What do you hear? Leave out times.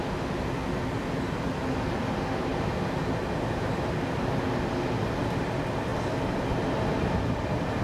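TRA PP Tze-Chiang electric push-pull express train departing the station, a continuous rumble of the train running on the rails with a faint whine.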